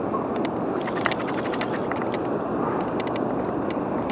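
Steady rush of water pouring over a dam, with scattered sharp clicks from a spinning reel as its handle is cranked to bring in a hooked channel catfish.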